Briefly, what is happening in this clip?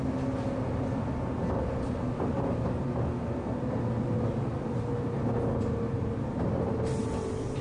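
Onboard running sound of a JR 185 series electric multiple unit: a deep rumble of wheels on track with the hum and whine of its MT54 traction motors. The motor tones slowly fall in pitch as the train slows. Occasional sharp clicks come from the running gear.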